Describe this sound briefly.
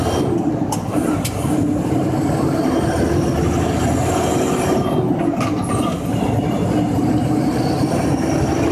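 Mack truck's diesel engine, loud from inside the cab, pulling as the truck accelerates through the gears: its pitch climbs.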